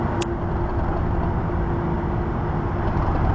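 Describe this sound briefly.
Class 37 diesel-electric locomotive's English Electric V12 engine running under power as the locomotive approaches and passes close by with its train.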